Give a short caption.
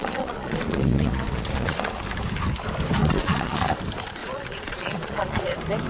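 Hardtail mountain bike riding a rough forest trail: tyres running over dry leaves and dirt, with the bike rattling and knocking irregularly over roots and bumps.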